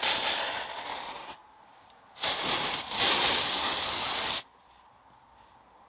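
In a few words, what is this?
spray can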